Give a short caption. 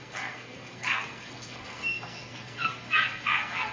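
A dog whining and yipping in repeated short, high-pitched calls.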